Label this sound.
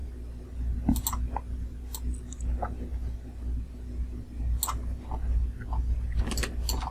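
computer mouse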